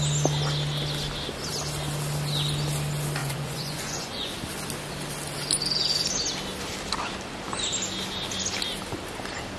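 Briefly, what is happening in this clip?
Songbirds chirping in a pine forest, many short high calls scattered throughout.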